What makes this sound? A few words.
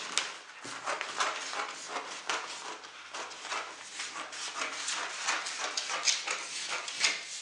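paper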